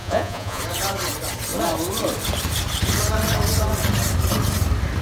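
A large knife blade scraped rapidly back and forth across a wooden chopping block, making a run of quick, even rasping strokes that stops about four and a half seconds in.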